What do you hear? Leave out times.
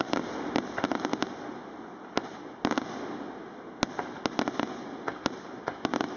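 Aerial fireworks display: shells bursting one after another in many sharp bangs and crackles, over a continuous rumble.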